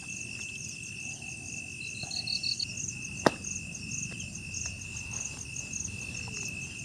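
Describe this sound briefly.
Crickets and other insects calling in a chorus: a steady high whine under a fast pulsing trill.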